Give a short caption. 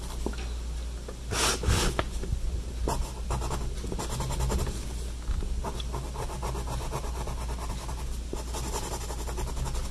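Pen drawing on paper: faint, continuous scratching of doodle strokes, with a few slightly louder strokes.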